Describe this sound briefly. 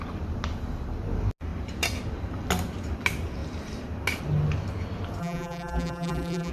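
Close-up chewing of fried noodles, with scattered light clicks of wooden chopsticks against a steel bowl, over a steady low hum.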